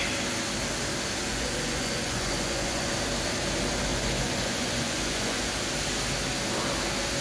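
Steady hiss and hum of a running CNC vertical machining centre, its spindle turning slowly at 10 RPM with a master mandrel fitted, the level even throughout.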